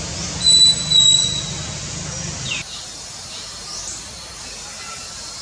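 Outdoor background noise with a steady low rumble and two short high chirps about a second in. Near the middle it drops abruptly to a quieter background with faint high chirps.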